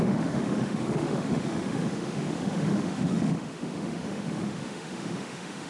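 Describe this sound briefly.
Steady tropical rain with long rolls of thunder.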